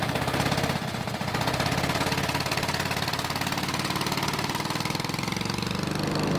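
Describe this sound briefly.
Twin Honda-clone single-cylinder engines on a go-kart, coupled to a five-speed ATV transmission, running together and sounding something like an inline twin.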